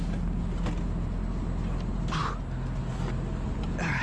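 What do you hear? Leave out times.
A steady low mechanical hum runs throughout, with a few short scrapes and knocks as the old compressor is worked loose and pulled out of the outdoor unit.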